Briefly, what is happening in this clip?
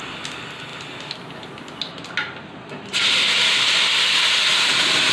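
Panch phoron spices frying in hot mustard oil with a steady sizzle and a few small clicks.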